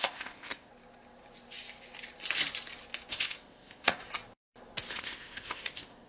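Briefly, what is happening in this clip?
Food being handled in a foam takeout container: clusters of sharp clicks, taps and crackles over a steady low hum, broken by several brief silent gaps.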